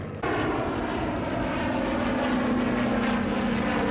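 Two Hawker biplanes' Rolls-Royce Kestrel V12 piston engines droning together overhead. About half a second in the sound jumps louder and settles into a steady, even engine note.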